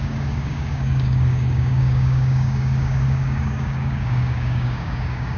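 Freight train cars rolling past a grade crossing, mixed with road traffic driving by. A steady low drone runs under the noise and fades about four seconds in.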